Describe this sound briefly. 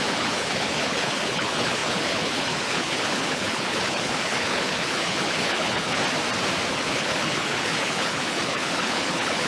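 A river in flood, its fast, muddy water rushing over the banks in a steady, loud rush.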